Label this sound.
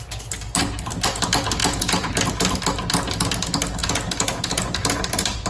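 lathe handwheel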